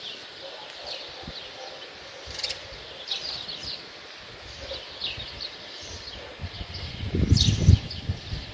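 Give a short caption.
Small birds chirping, many short high chirps scattered throughout.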